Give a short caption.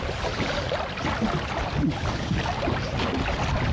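Steady rush of river water around a boat, with a few faint clicks and knocks.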